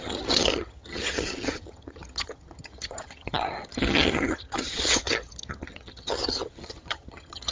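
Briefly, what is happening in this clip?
A person biting into and chewing a fried dumpling, with irregular crunching bites and chewing noises throughout.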